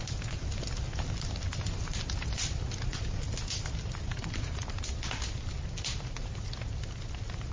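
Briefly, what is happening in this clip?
Wood fire crackling in a fireplace.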